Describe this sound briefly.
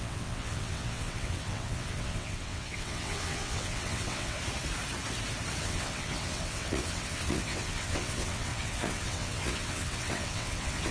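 Water trickling in a stone garden pond.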